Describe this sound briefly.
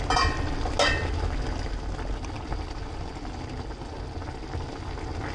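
Crab gravy simmering in an open pan with a steady bubbling hiss.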